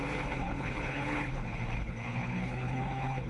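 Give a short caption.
Renault Clio 2 Super1600 rallycross car heard from inside its cabin: the 1.6-litre four-cylinder engine running hard, its revs climbing and dropping again and again through the gear changes.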